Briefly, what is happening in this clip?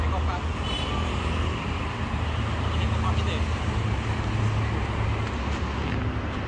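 Road traffic from a busy city street: cars and motorcycles running past in a steady low rumble.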